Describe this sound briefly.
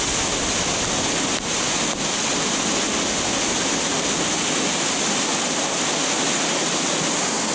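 Loud, steady rushing of a waterfall cascading over rocks into a pool.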